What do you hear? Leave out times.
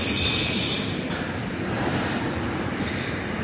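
A train's cars rolling past with a steady rumble of wheels on rail and high-pitched wheel squeal that comes and goes.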